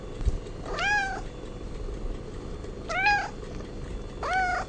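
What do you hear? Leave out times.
A hare chewing grass: a long run of rapid, crunching clicks.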